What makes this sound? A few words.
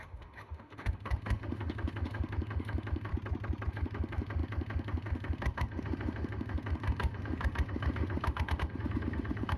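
diesel engine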